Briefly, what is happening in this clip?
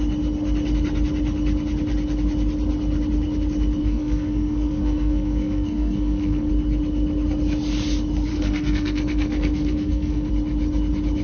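Wax crayon rubbed across a paper colouring page in continuous quick strokes, a scratchy rasping that never lets up, with a few light taps and a steady low hum underneath.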